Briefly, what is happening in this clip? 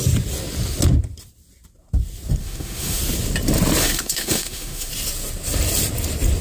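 Scattered clicks, taps and light knocks of small items being handled, over a low steady rumble.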